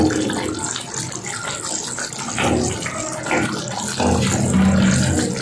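Thick gravy simmering faintly in a pan, with a few soft plops as cubes of paneer are dropped into it by hand.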